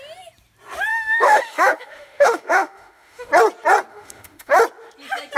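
Dog yelling in excited greeting: a wavering whine, then a rising, howl-like cry, followed by a string of short yelping barks, mostly in pairs, about one pair a second.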